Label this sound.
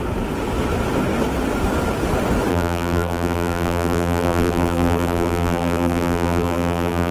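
wind and road noise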